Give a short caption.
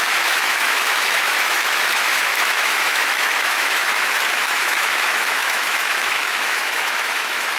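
Audience applauding.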